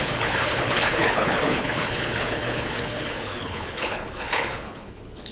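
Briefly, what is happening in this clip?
Chamberlain PD222 garage door opener running as it lowers a sectional garage door: a steady mechanical rumble with a dense clatter of clicks.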